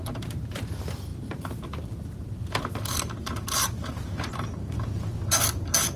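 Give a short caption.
Ratchet socket wrench with an extension clicking in short, irregular runs as it loosens the single nut holding a plastic engine cover.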